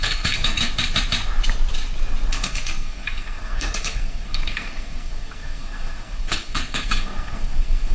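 Paintball markers firing in several quick strings of sharp pops, about seven shots a second, the longest string at the start and shorter ones after.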